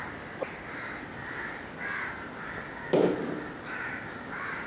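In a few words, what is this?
crow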